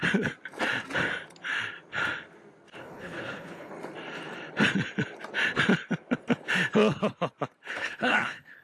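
A rider breathing hard in short, irregular gasps close to the microphone. Knocks and rattles come through as the e-bike bounces over rough trail.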